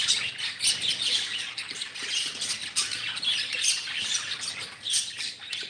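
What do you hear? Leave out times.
A flock of budgerigars chattering: many birds chirping and warbling at once in a dense, continuous twitter.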